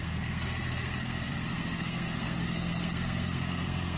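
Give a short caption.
John Deere 1020's three-cylinder diesel engine running steadily as the tractor drives.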